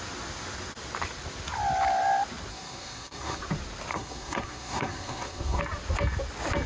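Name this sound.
knife chopping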